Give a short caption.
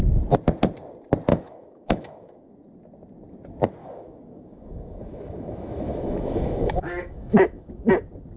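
Mallard duck call blown in short, sharp quacks: a few single quacks early.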